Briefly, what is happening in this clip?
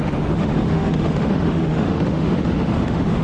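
TVS Apache RTR 160's single-cylinder engine running flat out at high revs near top speed, about 120 to 135 km/h, holding one steady drone. Heavy wind noise on the microphone lies over it.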